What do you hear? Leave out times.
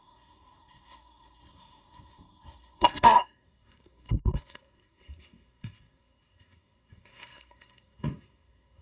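Handling noise as the recording phone is picked up and moved.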